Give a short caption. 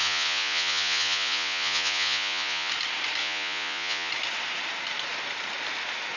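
HO-scale model trains running on the adjacent track: a passing train's wheels click rapidly over the rail joints over a rushing hiss.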